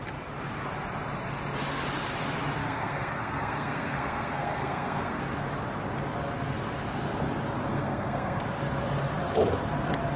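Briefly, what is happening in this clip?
Steady low engine rumble, slowly growing louder.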